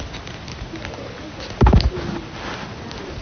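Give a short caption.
Scattered sharp clicks and taps in a small room.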